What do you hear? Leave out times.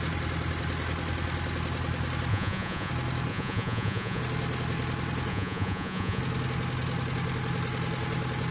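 Diesel engine of a mobile boat hoist (travel lift) running steadily as the hoist drives along with a boat slung beneath it.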